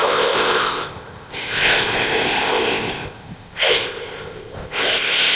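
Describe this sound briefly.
Hushed, faint ambience: soft swells of noise come and go under a thin, steady high whine.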